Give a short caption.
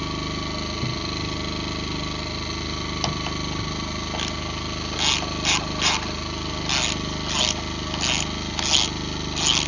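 A screw being driven by hand with a screwdriver through a steel gate hinge into a wooden post.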